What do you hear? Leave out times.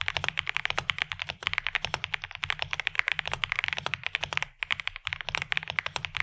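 Fast, continuous typing on an FL-Esports OG87 mechanical keyboard with pre-lubed linear switches and PE foam inside, broken by a few brief pauses. The spacebar is louder than the other keys and rattles a little, a sign of its uneven factory stabilizer lube.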